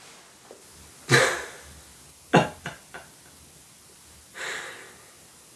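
A man laughing in short, breathy bursts: one burst about a second in, a sharp laugh a second later with two quick follow-ups, then one more breathy laugh near the end.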